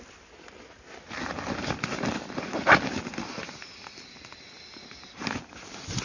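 Rustling and handling of nylon camping gear, a sleeping pad being worked at its valve, with a sharp click about two and a half seconds in and a short thump near the end.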